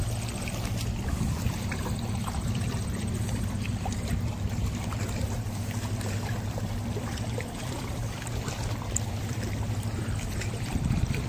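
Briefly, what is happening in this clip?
A steady low drone with a faint hum in it, over outdoor wind and water noise.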